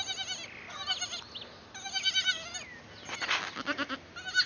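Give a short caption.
Newborn Nigerian dwarf goat kid bleating over and over in short, high, wavering cries.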